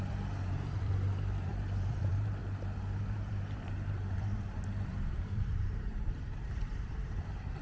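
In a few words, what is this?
outboard motor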